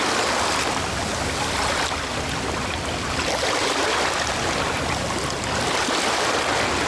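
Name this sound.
waves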